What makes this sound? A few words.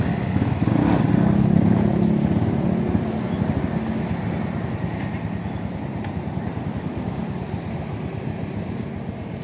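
motorcycle engine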